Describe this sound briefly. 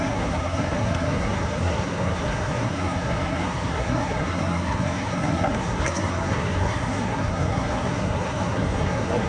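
Wooden spatula stirring a wok of tempe and anchovy sambal that is simmering in its sauce.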